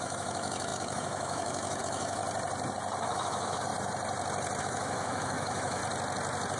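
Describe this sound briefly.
Farmall M tractor's four-cylinder engine running steadily at low speed as the loader tractor drives slowly.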